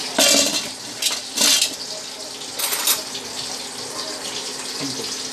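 Clatter of pots and utensils in a kitchen, several sharp knocks in the first half, over a steady hiss, as vegetables are added to the pot.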